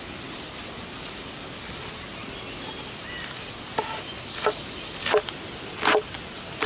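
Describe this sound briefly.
Kitchen knife chopping green onions on a wooden cutting board.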